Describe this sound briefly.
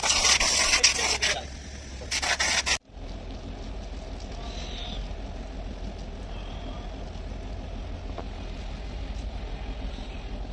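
Three bursts of hissing spray from a handheld sprayer washing down an aluminium flywheel housing. After a sudden cut, a steady low hum runs on under faint small workshop noises.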